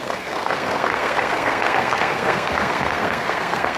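A large audience applauding: a dense, steady clatter of many hands clapping that swells over the first second.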